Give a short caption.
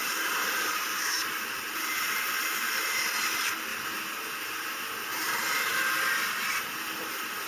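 Vertical band saw running steadily with a motor hum, its blade cutting through wooden planks.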